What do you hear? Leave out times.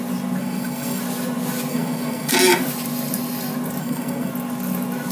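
Steady low electric-motor hum from the machine-shop equipment.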